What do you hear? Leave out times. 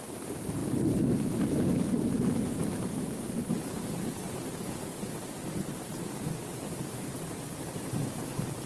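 Steady heavy rain with thunder.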